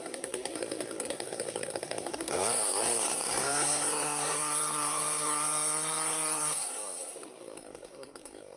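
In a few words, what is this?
chainsaw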